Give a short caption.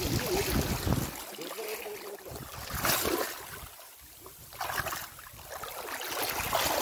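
River water splashing and sloshing as a person wades and drags a fishing net through it.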